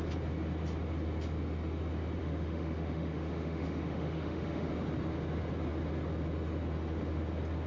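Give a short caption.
Steady cabin drone of an Airbus A319 in its climb-out, its IAE V2522-A5 turbofan engine just outside the window running evenly with a deep hum and a few steady tones.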